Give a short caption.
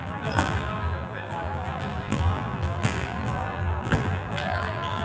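Volleyballs being passed, hit and bouncing on a hardwood gym floor: sharp, irregular smacks, a few much louder than the rest, over steady indistinct chatter of many players.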